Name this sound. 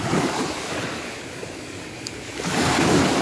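waves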